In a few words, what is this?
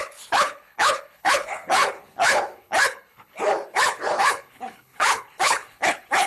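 dog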